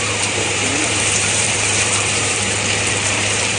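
Irrigation pump running at full speed with a steady low hum, while the sprinklers hiss as they spray, with faint ticking from the rotating sprinkler heads.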